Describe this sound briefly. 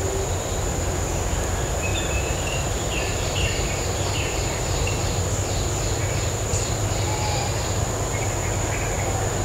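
Forest ambience: a steady high-pitched insect drone over a low rumble, with scattered short bird chirps.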